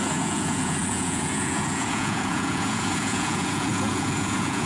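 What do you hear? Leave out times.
FMWorld WD 102pro rice combine harvester running steadily as it cuts and threshes rice: a continuous engine and machinery drone with no breaks.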